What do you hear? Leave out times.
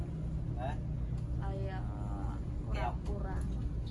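Bus engine running under way, heard from inside the driver's cab as a steady low drone.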